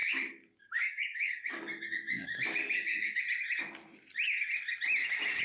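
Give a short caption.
A brood of two-week-old goslings peeping constantly in a high, dense chorus.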